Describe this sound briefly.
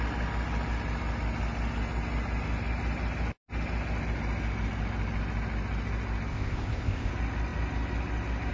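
Massey Ferguson 385 tractor's diesel engine running steadily under load, belt-driving a wheat thresher whose drum and fan add a dense, even rushing noise.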